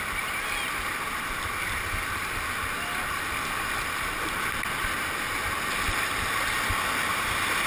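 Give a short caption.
Rushing whitewater of a river rapid heard from a kayak running it, growing louder as the boat enters the broken water.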